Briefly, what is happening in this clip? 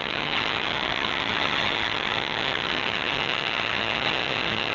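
RC model airplane's motor and propeller heard from a camera on board: a loud, steady whine over rushing noise.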